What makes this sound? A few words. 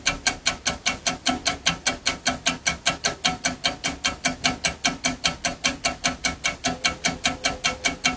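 clock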